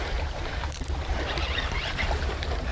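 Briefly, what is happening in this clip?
Wind rumbling on an action camera's microphone over water washing against rocks, with a few faint clicks.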